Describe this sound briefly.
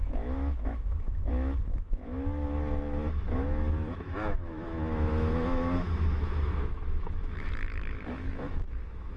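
Dirt bike engine revving up and dropping back again and again as it is ridden hard along a dirt trail, each rise in pitch cut off at a shift or throttle lift. A heavy low rumble of wind runs on the microphone throughout.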